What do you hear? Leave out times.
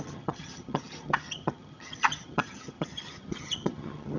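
Marker pen writing on a whiteboard: a string of irregular short strokes and squeaks as letters are written.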